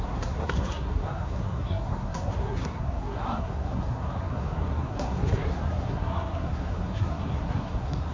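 Outdoor training-pitch ambience: a steady low rumble, faint voices of players, and a handful of sharp thuds as footballs are kicked in a passing drill.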